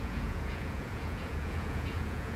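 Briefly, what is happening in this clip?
Scania K250UB midibus's five-cylinder Scania DC09 diesel running, heard inside the passenger cabin as a steady low rumble.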